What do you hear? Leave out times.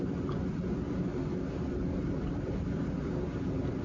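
Steady whirring hum of a desktop PC's cooling fans, with the CPU and graphics card under near-full rendering load. A few faint ticks come through.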